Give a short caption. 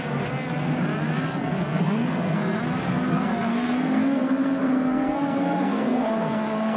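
Speedcars (midget racing cars) racing, several engines running at once with their pitch rising and falling as they rev and pass by.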